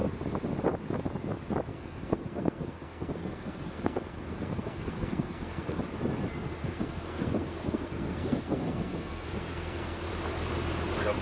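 Wind buffeting the microphone on a moving boat, over the steady low hum of the boat's engine, which grows louder near the end.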